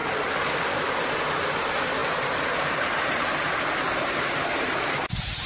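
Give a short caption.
Water of a small hillside waterfall rushing steadily down over rocks.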